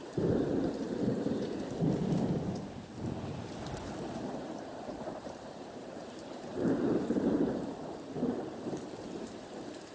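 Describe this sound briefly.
Heavy rain falling steadily during a thunderstorm, broken by three rolls of thunder.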